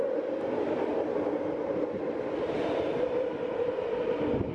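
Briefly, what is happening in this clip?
MTR C-Train electric multiple unit, built by CNR Changchun, running into the station along the platform: a steady rumble of wheels on rails with a motor whine that slowly drops in pitch as it comes in.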